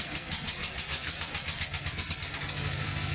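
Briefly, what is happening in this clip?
Band sawmill running with a steady mechanical hum.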